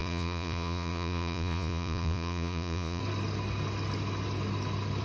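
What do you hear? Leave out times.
Siemens iQ 300 front-loading washing machine on a rinse cycle: the drum motor runs with a steady hum and whine while water sloshes through the tumbling laundry.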